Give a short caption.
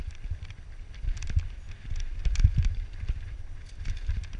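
Mountain bike descending rough dirt singletrack, with frequent sharp clicks and rattles from the bike over the bumps, heard through a heavy wind rumble on the microphone.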